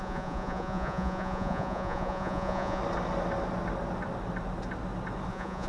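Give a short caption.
Semi truck on the move, heard from inside the cab: a steady diesel engine drone under road and tyre noise.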